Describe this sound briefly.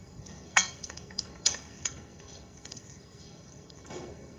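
Metal spoons clinking and scraping against ceramic plates and bowls as people eat, in scattered, irregular clinks.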